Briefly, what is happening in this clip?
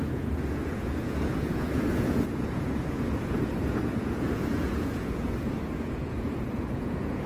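Rough sea surf: waves breaking and washing over concrete breakwater blocks in a steady, continuous rush, with two brief dips.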